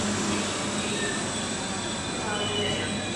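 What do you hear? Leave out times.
Passenger coaches of an ÖBB Nightjet night train rolling past along the platform, with steady rolling noise and some clickety-clack from the wheels. Wheel squeal rises and fades in several high tones that drift slightly in pitch.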